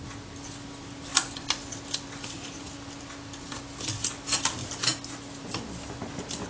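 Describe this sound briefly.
Irregular sharp clicks and light metallic clinks of the sheet-metal front plate and parts of a Rolleiflex Automat TLR camera body being handled and worked loose by hand. The clicks come in clusters, over a faint steady hum.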